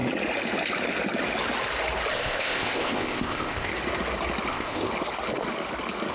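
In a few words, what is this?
pouring water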